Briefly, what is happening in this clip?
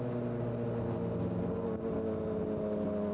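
Yamaha MT-09's three-cylinder engine through a Yoshimura R55 slip-on exhaust, on the move: steady cruising revs with a few sudden changes in pitch.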